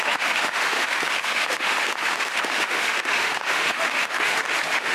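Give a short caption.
A large audience of students applauding, many hands clapping at once at an even level.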